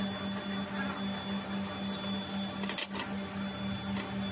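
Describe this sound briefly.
Belt-driven metal lathe machining a cast-iron truck brake drum.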